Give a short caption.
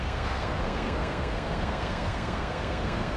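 Small ocean waves breaking and washing up the sand.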